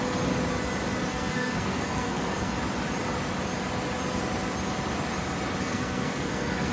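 TCM horizontal hydraulic baler running, a steady mechanical drone with a faint hum of several steady tones.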